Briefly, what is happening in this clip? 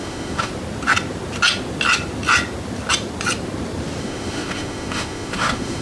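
Metal palette knife laying thick paint onto a stretched canvas.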